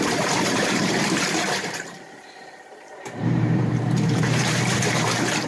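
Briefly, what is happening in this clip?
Portable twin-tub washing machine agitating its rinse water. The motor hums under the churning and sloshing of water and clothes.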